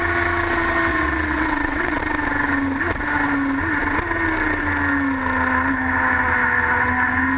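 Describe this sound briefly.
Racing sidecar outfit's engine heard onboard at race speed.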